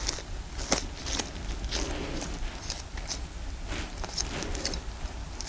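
Knife cutting meat and skin off a wild duck carcass: faint, irregular small clicks and crackles as the blade works along the bone.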